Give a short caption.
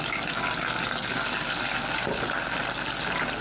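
Batter-coated shiso leaves deep-frying in hot oil in a tempura pot: a steady, dense sizzle with many small crackles, starting as the first leaf goes into the oil.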